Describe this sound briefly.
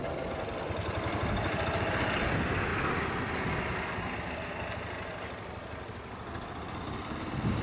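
Wind buffeting the camera microphone.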